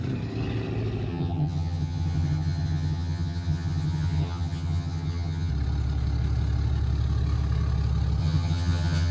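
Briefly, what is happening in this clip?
Ram pickup truck's engine running at a steady low idle as the truck rolls slowly off a trailer.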